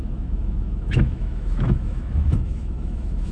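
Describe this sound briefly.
Car driving through city streets in the rain: a steady low road rumble with a few sharp knocks and short hissing swishes of tyres on the wet road.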